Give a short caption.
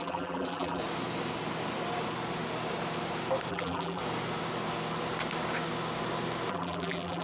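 Steady whir and hum of computer cooling fans from a benchmarking rig under full load.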